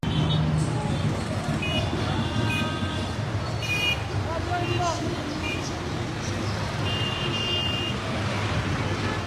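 Busy road traffic of auto-rickshaws and motorbikes: a steady low engine rumble with repeated short horn honks, one held longer near the end, and some voices in the mix. The sound cuts in abruptly just after the start.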